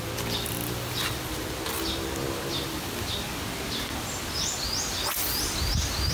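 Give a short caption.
Wind rumbling on the microphone, with a bird chirping short high notes over and over.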